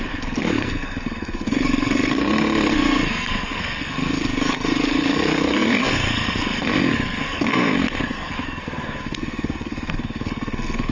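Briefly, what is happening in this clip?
Dirt bike engine revving up and down as it is ridden over rough trail, heard from the rider's helmet camera, with clattering and knocks from the bumpy ground.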